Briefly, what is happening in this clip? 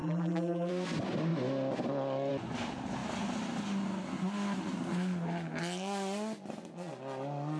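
Subaru Legacy rally car's flat-four engine accelerating hard through the gears, its pitch climbing and dropping back at each shift, with throttle blips on braking as it passes close several times.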